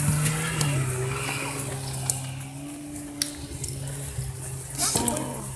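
A motor running steadily with a low hum, its pitch rising slightly about half a second in and then holding, with a few faint clicks over it.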